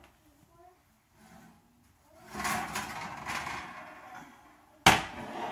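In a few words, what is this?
skillet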